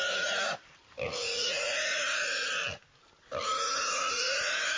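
Wild hog squealing loudly in long, strained screams, broken twice by short pauses for breath. It is the distress squeal of a hog pinned by catch dogs and hunters.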